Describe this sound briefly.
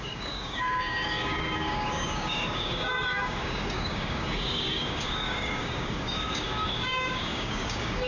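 Jammed city traffic: many vehicle horns honking short toots at different pitches over the steady noise of idling and creeping engines.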